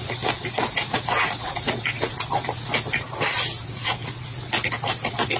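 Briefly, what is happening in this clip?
Close-up eating sounds of ice-cream bars: crunchy bites into a chocolate-and-nut coating.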